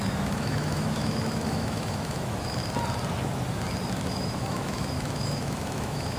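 Open-air background noise: a steady low hum under high, short insect chirps that repeat unevenly, about two or three a second.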